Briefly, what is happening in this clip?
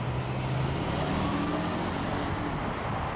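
Road traffic at an intersection.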